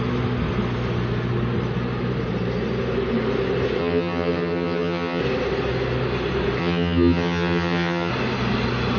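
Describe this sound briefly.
A steady low mechanical hum and rumble that keeps an even level throughout.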